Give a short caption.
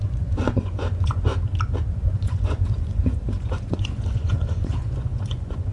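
Close-miked wet chewing and mouth sounds of a person eating rice and smoked tuna curry by hand, with many small sharp smacks and clicks all through, over a steady low hum.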